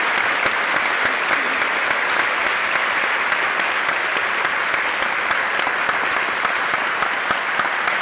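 Large audience applauding steadily, with individual sharp claps standing out from the dense wash of clapping.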